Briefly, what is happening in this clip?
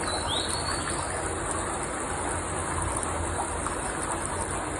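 Insects trilling in a steady, high, unbroken chorus, like crickets.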